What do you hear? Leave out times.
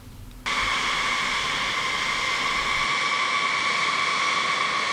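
Boeing B-52 Stratofortress's eight jet engines running as the bomber taxis: a steady high whine with two clear tones over a hiss.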